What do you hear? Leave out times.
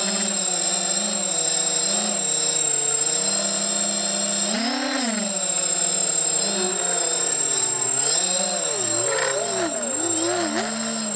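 ZMR 250 racing quadcopter's four brushless motors and propellers buzzing, heard from its onboard camera. The pitch rises and falls with the throttle.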